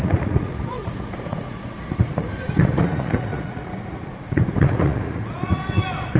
São Jorge de Arroios, Portugal - Fireworks in Lisbon - new year 2014
new year 2014, lisbon, fireworks, people yelling, recorder H4n